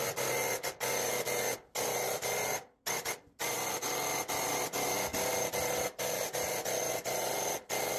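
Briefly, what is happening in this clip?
Graco Ultra QuickShot airless paint sprayer running: its pump buzzes loudly while the trigger is held, in long stretches broken by short pauses as the gun is released, spraying paint.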